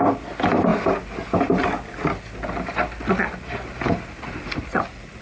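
A cardboard cereal box and the paper and wrapping inside it being handled and rummaged through: a quick run of crinkles, rustles and taps that thins out to a few single taps near the end.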